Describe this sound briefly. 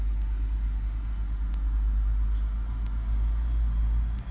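Steady low rumble.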